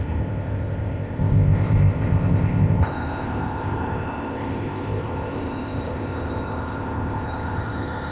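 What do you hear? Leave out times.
Potain tower crane's electric drives running, heard from the operator's cab.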